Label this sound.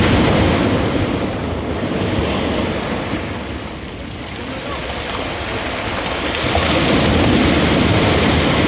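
ocean waves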